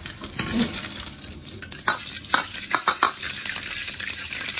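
Steel ladle and perforated skimmer scraping and clinking against a wok while fried chicken cubes are scooped out of hot oil, with a handful of sharp clinks in the middle. Under it the oil sizzles steadily, growing stronger in the second half.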